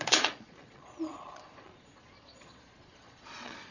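A quick run of small clicks and knocks as things are handled on a desk, then a single soft knock about a second in. Faint bird chirps sound in the background.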